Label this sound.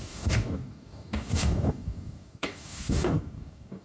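scraping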